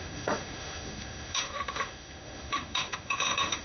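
Handful of metal closing-plate bolts clinking against each other as they are picked through in a gloved hand: a soft knock, a few scattered clinks, then a quick run of ringing clinks near the end.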